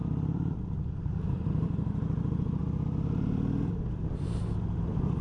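Harley-Davidson chopper's V-twin engine running under way, its exhaust note climbing in pitch as it accelerates. Engine speed dips about half a second in and drops again about three and a half seconds in.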